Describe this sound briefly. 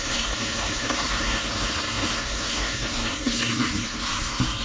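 Kitchen tap running into a stainless steel sink as lettuce is rinsed in a plastic strainer, a steady hiss of water with small clicks of handling.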